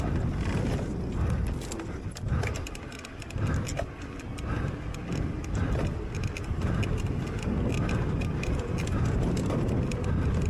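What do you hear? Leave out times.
Mountain bike ridden fast down a dirt trail, heard from an on-bike or helmet action camera: tyres on dirt, the bike rattling over bumps, and wind on the microphone.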